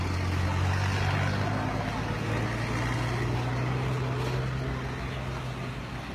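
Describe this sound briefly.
Heavy truck engines running close by in stopped traffic, the low engine note shifting up and down in pitch as vehicles rev and move, with indistinct voices in the background.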